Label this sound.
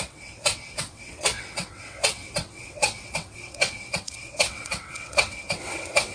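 beam engine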